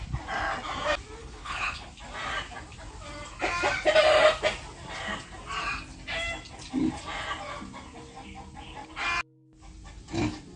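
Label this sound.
chicken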